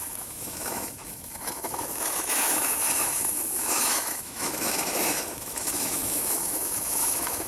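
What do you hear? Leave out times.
Snowboard carving down a groomed slope: edges scraping and hissing over hard-packed snow.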